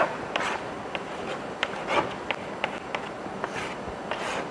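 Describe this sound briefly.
Chalk writing on a blackboard: faint, irregular short scratching strokes and light taps.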